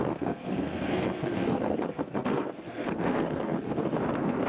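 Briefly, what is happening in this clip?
Double-deck electric passenger train running past, a loud steady rumble of wheels on rail, mixed with gusty wind buffeting the microphone.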